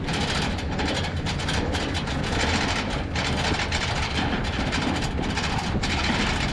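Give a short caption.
Wooden race cart rolling on pavement: a steady rumble from its wheels, with rattling and knocking from the wooden body.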